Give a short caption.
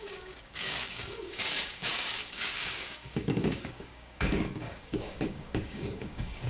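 A thin plastic produce bag crinkling as it is handled.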